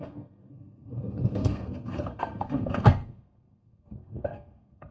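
A dishwasher's wire rack being moved by hand, rolling and rattling with the pans loaded in it for about three seconds, then a few light knocks.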